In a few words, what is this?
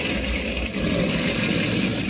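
clockwork toy train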